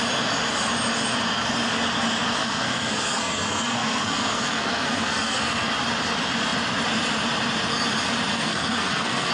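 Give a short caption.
Double-stack intermodal freight cars rolling across a girder bridge: a steady roar of wheels on rail, with a faint steady whine over it.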